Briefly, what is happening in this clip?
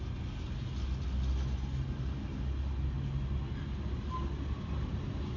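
Container freight train's flat wagons rolling past.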